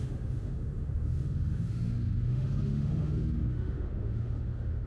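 Street traffic: a motor vehicle's engine running as it passes, loudest about two to three and a half seconds in, its low tone rising slightly in pitch.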